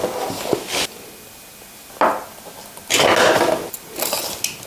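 Denim jeans and a tape measure being handled on a wooden table as the jeans are laid out and measured: short bursts of rustling and scraping, loudest a little past the middle.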